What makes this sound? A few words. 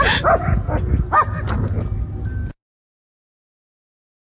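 dog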